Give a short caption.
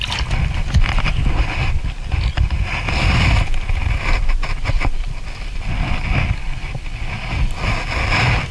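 Water splashing and sloshing as a hooked freshwater drum is grabbed by hand at the water's edge.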